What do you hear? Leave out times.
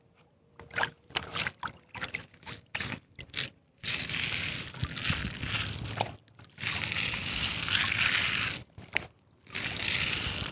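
Water splashing and sloshing close to the microphone, mixed with scattered clicks and scrapes of handling.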